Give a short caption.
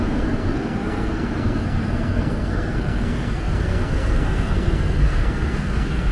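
Road traffic running steadily, with the low hum of a nearby vehicle engine under it.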